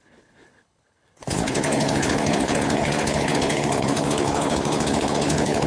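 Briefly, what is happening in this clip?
Poulan Woodshark two-stroke chainsaw engine pull-started on half choke.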